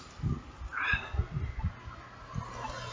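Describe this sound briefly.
Wind buffeting a phone's microphone in irregular low rumbles and thumps.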